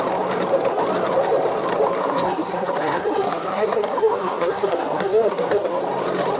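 Desktop vinyl cutting machine cutting a printed sticker sheet: its carriage and feed motors whir steadily as the blade holder tracks back and forth.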